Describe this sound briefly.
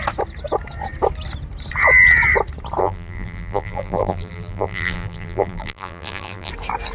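Chickens clucking.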